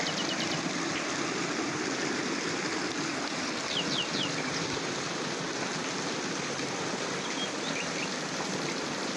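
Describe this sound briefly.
Small waterfall and stream running steadily over rock.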